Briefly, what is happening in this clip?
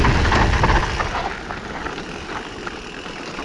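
Wind rushing over the action camera's microphone, together with a Commencal Supreme DH29 downhill mountain bike rolling and rattling over a dirt trail at speed.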